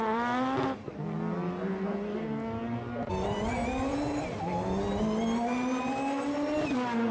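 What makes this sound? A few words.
race car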